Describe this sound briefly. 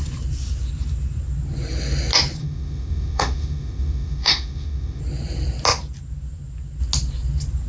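Silicone push-pop bubbles on a snowflake-shaped fidget keychain being pressed in by a fingertip.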